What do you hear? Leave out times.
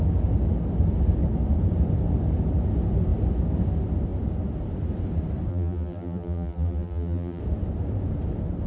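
Steady low road-and-engine rumble heard inside the cabin of a 2018 Dodge Grand Caravan minivan cruising on a highway.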